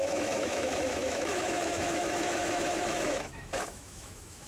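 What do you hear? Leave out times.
Electric domestic sewing machine stitching fabric.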